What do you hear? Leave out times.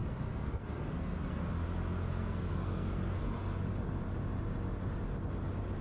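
Motor scooter running steadily while riding in city traffic, its engine hum mixed with road and wind noise and the surrounding cars.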